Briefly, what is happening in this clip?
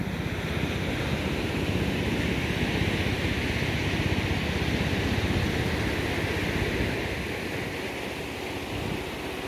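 Surf washing in on a sandy beach in a steady rush.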